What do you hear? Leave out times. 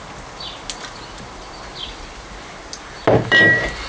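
Olive oil poured in a thin stream from a glazed earthenware jug into a clay pot, barely audible, with faint bird chirps.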